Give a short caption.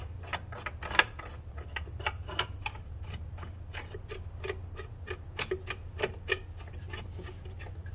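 Hand ratchet wrench clicking in short runs as a bolt is run in to fit a rear differential brace, over a steady low hum.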